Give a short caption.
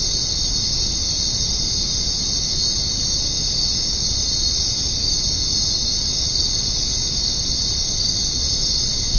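Steady, high-pitched chorus of night insects such as crickets in the rainforest.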